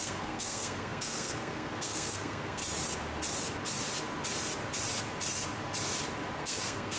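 Aerosol spray can of primer hissing in a quick series of short bursts, laying primer over body filler and bare metal.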